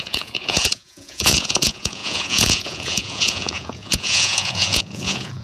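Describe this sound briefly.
Automatic car wash heard from inside the car: cloth brushes and hanging cloth strips slap and scrub against the body and glass, in irregular sharp slaps over a continuous wash of noise and a low rumble of machinery.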